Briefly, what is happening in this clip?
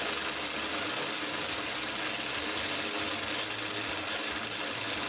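Bench drill press running at speed with an old chisel held against a spinning aluminium slug, scraping a chamfer onto its edge: a continuous rasping cut over a steady motor tone.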